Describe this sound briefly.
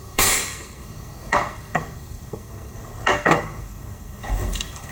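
Light knocks and clinks of kitchen utensils and containers being handled beside a frying pan, about ten short separate taps scattered irregularly, with no sizzling.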